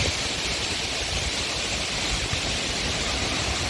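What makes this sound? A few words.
outdoor ambience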